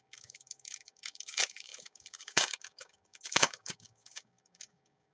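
Trading cards and their foil pack wrapper being handled: a fast run of crinkly crackles and clicks for about five seconds, with three louder snaps about a second apart.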